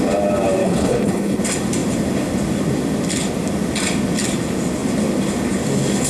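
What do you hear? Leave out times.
Low background chatter of a roomful of people, with many scattered sharp clicks of press camera shutters.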